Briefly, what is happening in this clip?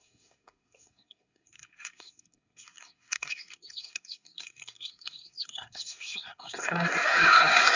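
Newly hatched chicks peeping in short high calls.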